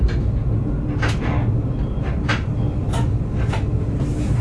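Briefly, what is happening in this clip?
Train running along the track, heard from inside the driver's cab.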